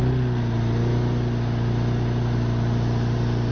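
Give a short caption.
Snapper self-propelled walk-behind lawn mower's small gasoline engine starting up after a pull on the recoil cord, rising in pitch and running steadily.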